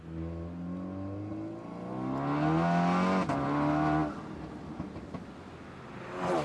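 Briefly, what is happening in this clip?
Tuned Škoda Octavia vRS 245's turbocharged 2.0-litre four-cylinder accelerating hard on a wet road.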